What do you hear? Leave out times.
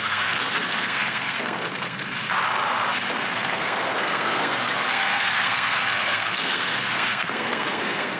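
A heavy vehicle's engine running with steady mechanical clatter and noise, its low tone shifting in pitch now and then.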